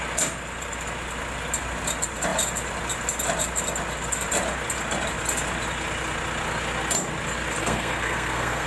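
Truck engine running steadily at idle, with scattered clicks and crackles from the grass rustling against the phone.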